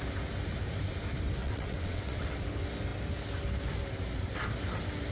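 Heavy diesel machinery running steadily, a low rumble mixed with wind buffeting the microphone. There is a brief high chirp or squeak about four and a half seconds in.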